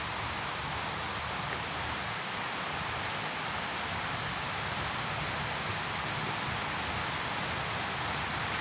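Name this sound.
hiss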